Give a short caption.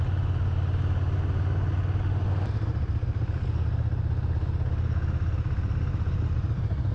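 KTM 1290 Super Duke R V-twin engine running steadily at low road speed, heard from onboard, mixed with wind and wet-road noise.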